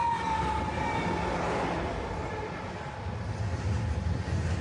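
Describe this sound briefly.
A freight train approaching and passing, led by a GE Dash 9-44CWL locomotive.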